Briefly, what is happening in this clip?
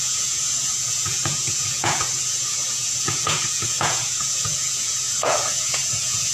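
A few scattered light taps and knocks of hands pressing oiled dough rounds flat and setting them down on a granite countertop.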